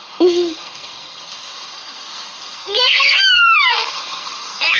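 A toddler's voice: a short sound about half a second in, then a loud, high squeal about three seconds in that falls in pitch over roughly a second.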